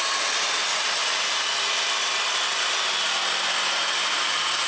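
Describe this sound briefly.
Handheld circular saw cutting through a sheet of plywood, running steadily with a faint high whine over the noise of the cut.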